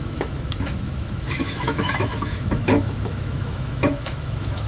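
Chopped chillies and other ingredients being tipped from a plastic colander into a blender jar: scattered light plastic knocks and a patter of pieces dropping in, loudest about one and a half seconds in, over a low steady hum.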